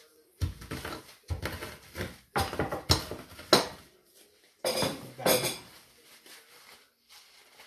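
Oreo biscuits wrapped in a paper towel being crushed on a kitchen counter with a wooden rolling pin. About eight knocks with crunching crackle come in quick succession over the first six seconds, then stop.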